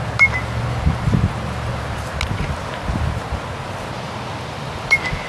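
Three sharp knocks of a softball being hit and fielded, about half a second, two, and four and a half seconds in; the first and last each carry a brief high ring, like a metal bat's ping.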